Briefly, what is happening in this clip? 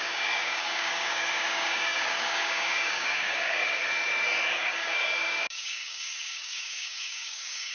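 Revlon One-Step hot-air dryer brush running, a steady rush of air with a thin motor whine.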